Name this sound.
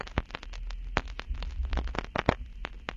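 crackle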